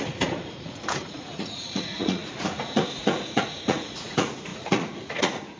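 A quick, uneven run of sharp knocks and clanks, about three a second, with a faint high steady tone for about two seconds in the middle.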